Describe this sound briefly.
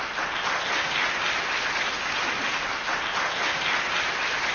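Audience applauding.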